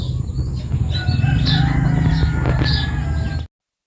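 A rooster crowing: one long call starting about a second in, over a low rumble. The sound cuts off suddenly near the end.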